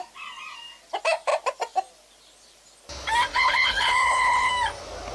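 Chicken clucking in two quick runs of short calls, then a rooster crowing once, a long held call lasting about a second and a half, over a steady low outdoor background rumble that starts about two and a half seconds in.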